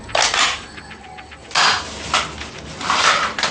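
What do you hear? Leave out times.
Plastic toy guns being handled and set down on artificial grass: a few separate knocks and rustles.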